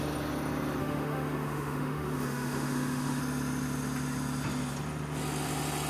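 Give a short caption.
Heavy truck engine running steadily at a low, even pitch.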